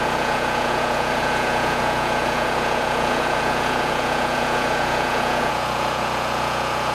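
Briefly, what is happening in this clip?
Small portable gasoline generator engine running steadily under electrical load from a space heater. The tone and level shift abruptly a few times.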